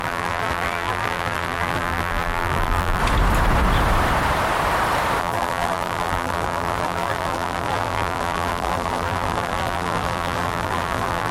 Jinning Township, Kinmen County - At the lake
Birds singing, Wind, In the woods
Zoom H2n MS+XY